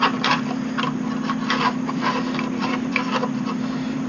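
Light, irregular plastic clicks and taps as a 3D-printed body is handled on a small SCX24 RC crawler, heard over a steady low hum.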